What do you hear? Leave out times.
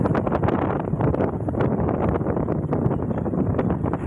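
Wind buffeting the microphone over the steady rumble of a moving road vehicle's engine and tyres.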